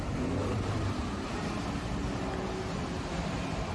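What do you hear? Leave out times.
A motor vehicle passing close by.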